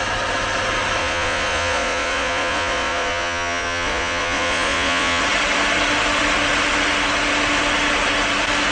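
Upturned electric sander running steadily, its spinning sanding disc grinding down a foam paint roller pressed against it to cut it into small 'sausage' rollers.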